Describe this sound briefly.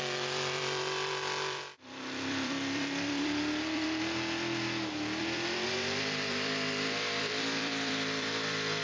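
Small-block V8 pulling truck at full throttle under load.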